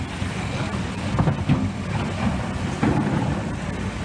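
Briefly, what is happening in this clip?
Hitachi EX-1200 excavator's diesel engine running steadily under load as it digs limestone.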